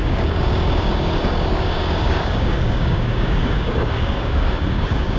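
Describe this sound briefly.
Honda Super Cub C125's air-cooled single-cylinder four-stroke engine and exhaust running while riding, with a steady rush of road and wind noise.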